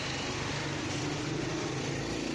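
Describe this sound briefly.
Street traffic: motorcycles, a motorcycle tricycle and a car passing close by on a narrow road.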